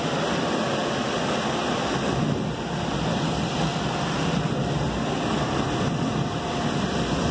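Steady rush of wind and road noise inside a car's cabin at very high speed. Near the end a loud, high, wavering voice cuts in.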